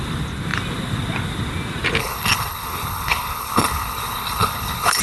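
A golf club striking a teed-up golf ball on a full swing: one sharp, loud crack about four and a half seconds in.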